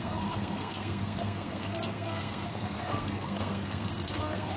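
Onions, capsicum and crushed garlic sizzling in an iron kadhai as they are stir-fried with a metal spatula, with four sharp clinks of the spatula against the pan.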